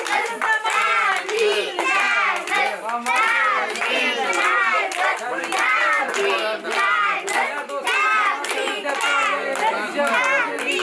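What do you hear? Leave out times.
A group of people clapping their hands steadily, over many overlapping voices.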